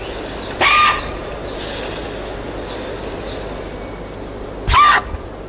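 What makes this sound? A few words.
panda cub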